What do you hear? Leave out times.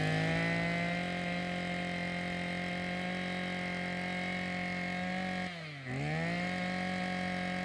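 Maruyama 26cc two-stroke brush-cutter engine revved from idle to full throttle and held there.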